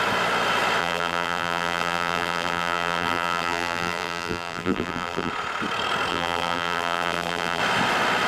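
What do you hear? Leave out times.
Kubota M6040SU tractor's diesel engine running steadily as the tractor drives slowly over stubble, with a few knocks and clatters.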